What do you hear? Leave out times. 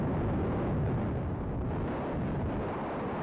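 Steady, loud wind rush on the onboard camera's microphone as a high-power rocket descends.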